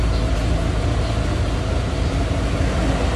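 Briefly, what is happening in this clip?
A motor vehicle engine running nearby.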